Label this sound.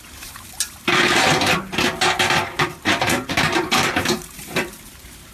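water pouring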